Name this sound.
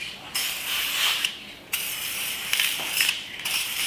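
spray can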